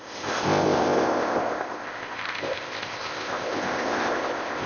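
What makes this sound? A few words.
ocean waves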